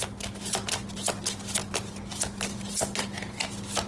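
A deck of zodiac oracle cards being shuffled by hand: a run of short, crisp card flicks at about four a second.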